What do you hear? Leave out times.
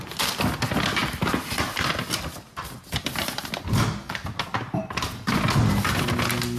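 Paper gift bags and plastic zip-top bags rustling and crinkling as they are handled and folded, with a few light knocks.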